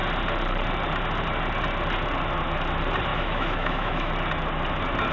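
Volvo FH lorry's diesel engine running steadily at low revs as the truck creeps forward, heard from inside the cab.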